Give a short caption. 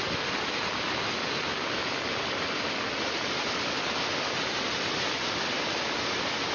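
Steady rush of floodwater pouring over a dam spillway, a dense, even roar.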